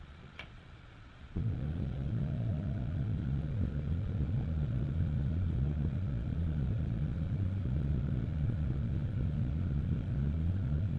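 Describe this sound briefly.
Potter's wheel motor running with a steady low rumble and hum.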